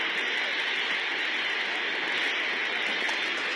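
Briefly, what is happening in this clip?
Loud, steady rushing roar of tornado winds, with no break or change.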